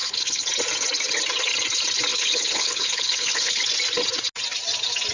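Stuffed bitter gourds (karela) sizzling as they fry in hot mustard and cooking oil: a steady, bright hiss, briefly cutting out about four and a half seconds in.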